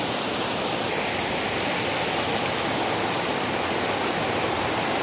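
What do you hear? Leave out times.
A rain-swollen mountain waterfall cascading over boulders.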